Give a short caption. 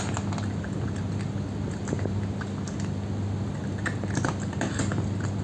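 A cat crunching dry kibble from a stainless steel bowl.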